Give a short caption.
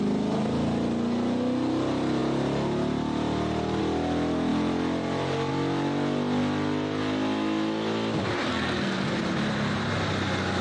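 Chrysler 300C's 6.4-litre Hemi V8, fitted with a Comp Cams Stage 2 camshaft, making a loud full-throttle pull on a hub dyno.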